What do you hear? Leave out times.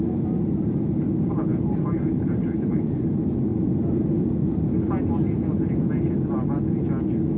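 Steady, loud cabin noise inside a Ryanair Boeing 737 climbing after take-off: jet engines and rushing air make a constant roar with a steady hum, and passengers talk faintly underneath.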